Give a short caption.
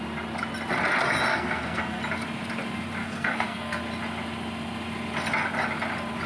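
Crawler excavator's diesel engine running steadily, with a steady whine over it and a few clanks and rattles as the bucket arm moves.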